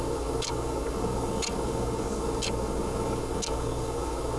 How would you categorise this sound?
Sound effects > Objects / House appliances